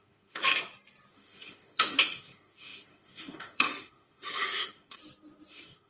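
Metal spatula scraping and turning ground coriander and chopped dry fruit around a metal kadhai, in several separate strokes, as the mix is dry-roasted on a low flame.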